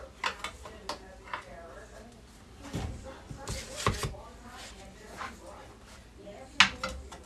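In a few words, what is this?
spatula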